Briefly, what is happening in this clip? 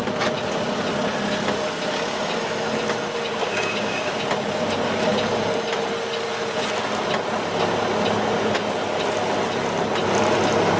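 Cummins diesel engine of a Peterbilt semi truck running steadily at low speed, heard from inside the cab.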